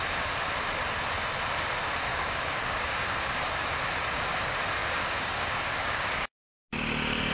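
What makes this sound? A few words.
river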